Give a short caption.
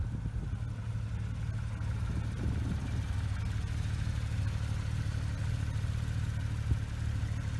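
Porsche 911 GT3 RS's naturally aspirated flat-six running at low revs with a steady, deep rumble as the car rolls slowly past.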